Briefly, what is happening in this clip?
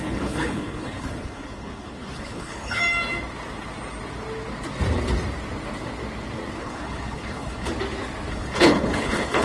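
Mack garbage truck's diesel engine running as the truck drives up and pulls to a stop.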